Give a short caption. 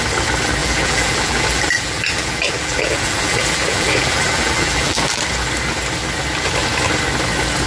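Chicken and onions in olive oil sizzling gently in a stainless-steel pot on the hob, a steady hiss.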